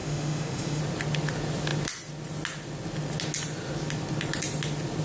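Light metallic clicks and taps as the sheet-metal cover plate of a small AC synchronous gear motor is fitted over its gears by hand, several coming in quick runs from about two seconds in, over a low steady hum.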